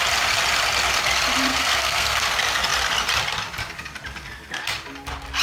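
Battery-powered remote-control stunt toy driving on a tile floor: a steady whir of its small motors and wheels for about four seconds, then quieter with a couple of sharp knocks.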